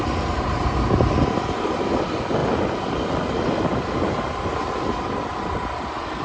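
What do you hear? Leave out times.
Suzuki scooter being ridden along a road.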